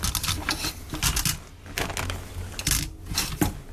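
Frozen chicken tenderloins being set down on a wire rack inside a metal pressure-cooker pot: a series of irregular sharp clicks and knocks.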